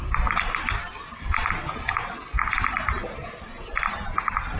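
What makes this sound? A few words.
footsteps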